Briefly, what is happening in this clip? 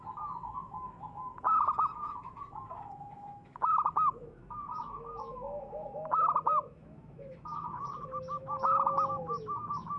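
Zebra dove (perkutut) cooing: its rapid, stuttering, rolling coo repeated in short phrases with brief gaps between them.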